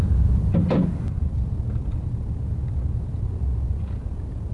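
Steady low rumble with a few sharp clicks and knocks from the steel clutch pedal parts (bolt sleeve and bushings) being handled: one at the start, one about a second in, one near the end.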